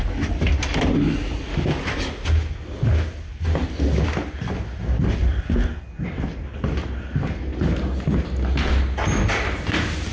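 Footsteps on bare wood floors and handling noise from a hand-held camera as it is carried through the rooms: irregular soft knocks and clicks over a low rumble.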